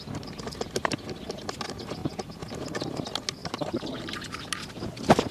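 Light clicks and taps of wood and metal hardware as a wooden scooter's steering post is handled and its bolt worked by hand, with one louder knock a little over five seconds in.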